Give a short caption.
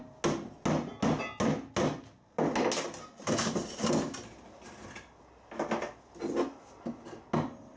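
A steel bar knocking and levering the ceramic honeycomb blocks out of a cut-open diesel particulate filter's steel can.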